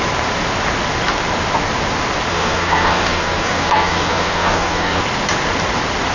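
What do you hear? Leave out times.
Scattered light clicks and taps at an irregular pace.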